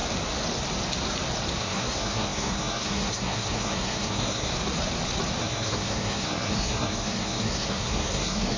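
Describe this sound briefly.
Steady monsoon rain falling on a flat concrete rooftop and splashing into puddles.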